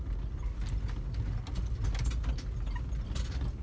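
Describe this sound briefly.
Vehicle engine and running gear rumbling steadily, heard from inside the cab while driving through deep snow, with a few light clicks and rattles.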